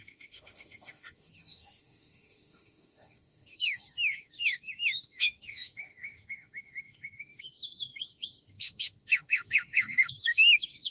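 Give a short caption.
Greater green leafbird (cucak ijo) singing.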